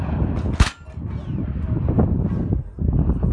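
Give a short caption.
.22 rimfire rifle fired shot by shot.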